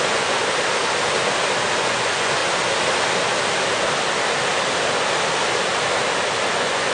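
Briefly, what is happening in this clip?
River whitewater rapids rushing in a steady, loud, even roar.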